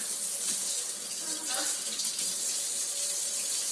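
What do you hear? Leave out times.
Kitchen faucet running steadily into a stainless steel sink.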